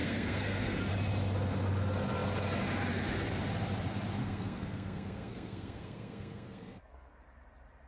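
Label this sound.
train horn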